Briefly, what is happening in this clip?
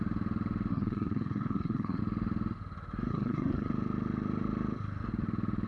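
Motorcycle engine running steadily while riding uphill.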